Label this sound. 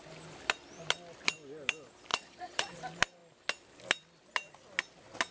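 clicking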